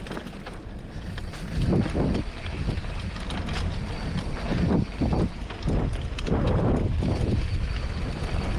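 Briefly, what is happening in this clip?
Mountain bike running down a rough trail: wind buffets the microphone in a steady low rumble, with the bike rattling and thudding over bumps.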